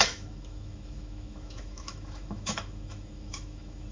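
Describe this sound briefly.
Scattered sharp clicks and knocks of a knife and hard mud crab shells against a wooden cutting board and a stainless-steel sink as live crabs are stabbed and handled. The loudest knock.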